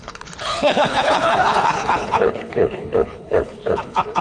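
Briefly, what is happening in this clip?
A spoon tapped rapidly against the teeth, a quick run of clicks whose pitch shifts as the mouth changes shape, picking out a tune.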